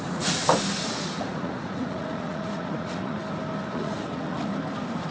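Steady engine and road noise inside a city route bus as it drives, with a short burst of hiss about half a second in and a faint steady whine in the middle.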